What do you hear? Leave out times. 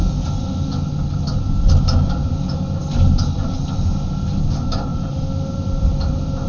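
A 35-ton excavator's diesel engine and hydraulics, heard from inside the cab, running steadily under load with a steady whine.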